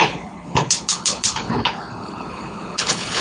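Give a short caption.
A plastic bag being handled and opened: irregular light clicks.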